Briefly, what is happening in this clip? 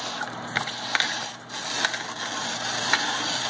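Hand-cranked Pampered Chef Veggie Spiralizer cutting a peeled butternut squash into large noodles: steady crunching and scraping of the blade through the firm squash.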